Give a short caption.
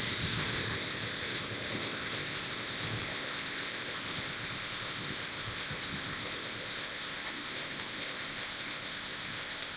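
Heavy rain pouring down in a steady hiss, with the odd louder drop ticking through it.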